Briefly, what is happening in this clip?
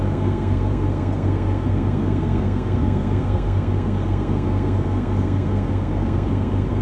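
Steady machine hum: a constant low drone under an even hiss, with a faint steady whine, unchanging throughout.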